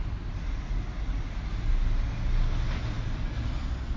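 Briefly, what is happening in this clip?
Big-rig tractor-trailer trucks driving past one after another, their diesel engines running along with tyre and road noise.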